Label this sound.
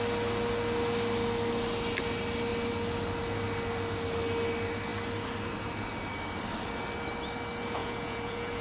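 RC helicopter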